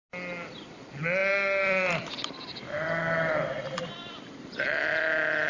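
Sheep bleating: three drawn-out bleats, about a second and a half, two and a half, and four and a half seconds in, after a half-second gap of silence at the start.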